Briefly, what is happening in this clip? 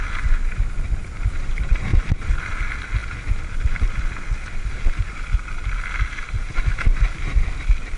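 Mountain bike ridden fast down a dirt singletrack: wind rumbling on the microphone over the rolling tyres, with frequent sharp knocks and rattles as the bike hits bumps.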